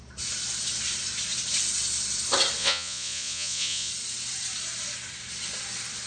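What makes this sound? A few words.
water tap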